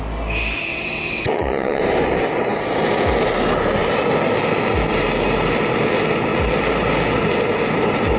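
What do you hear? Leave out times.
A handheld butane torch.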